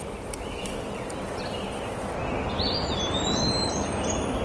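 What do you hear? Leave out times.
Steady wind rushing over the microphone.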